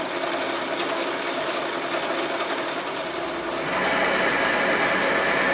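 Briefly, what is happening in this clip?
Metal lathe running, probably in back gear, its gear train whirring steadily while a single-point tool chases internal threads in a chuck backing plate.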